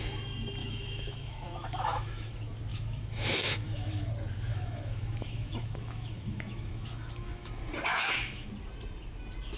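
Chickens in a yard: faint calls, with two short, loud, harsh cries about three and a half and eight seconds in, over a low steady hum.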